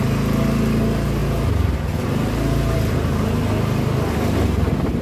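A motorcycle engine running at low, steady revs close by, fading out near the end.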